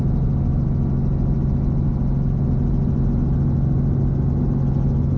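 Light helicopter's engine and rotor heard from inside the cabin: a loud, steady drone with one strong low hum, as the helicopter climbs away just after takeoff.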